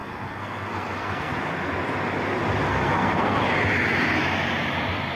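A vehicle passing by: a rushing noise that swells gradually, peaks about three and a half seconds in, then fades, over a low hum.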